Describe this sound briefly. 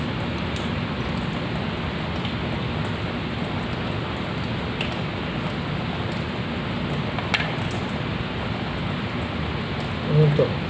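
Tap water running in a thin, steady stream and splashing into a pot and sink, with small scattered ticks of handling.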